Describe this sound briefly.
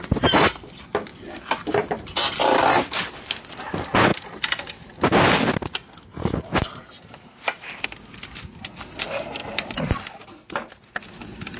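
Wood fire crackling and popping in a firebrick wood-fired oven: many sharp irregular snaps.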